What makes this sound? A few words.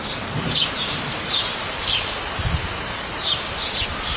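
birds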